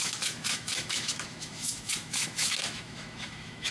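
A deck of tarot cards being shuffled by hand: a quick run of about a dozen crisp card flicks that stops about three seconds in.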